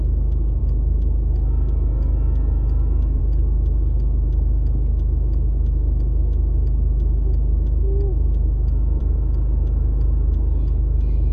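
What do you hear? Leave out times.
Steady low hum of a car idling at a standstill.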